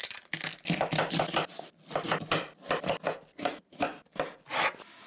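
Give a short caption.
Food-prep sounds: a kitchen knife slicing and chopping bell peppers on a wooden cutting board, crisp cuts and knocks in irregular bursts with short pauses, along with food and utensils set down on the board and in a glass bowl.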